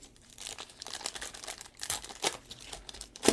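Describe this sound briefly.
Plastic wrappers of Panini Elite basketball card packs crinkling and tearing as the packs are ripped open, one after another, in a run of sharp crackles.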